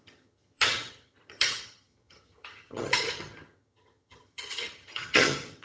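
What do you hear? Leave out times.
Aluminium window-frame sections being handled and fitted together on a wooden workbench: irregular knocks, clicks and scraping of metal on metal and wood, with a handful of louder knocks spread through.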